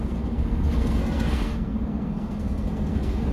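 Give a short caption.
Alexander Dennis Enviro 200 (Dart SLF) single-deck bus running along, heard from inside the passenger saloon. The engine note falls and rises several times as the bus changes speed, with a few short knocks and rattles from the body.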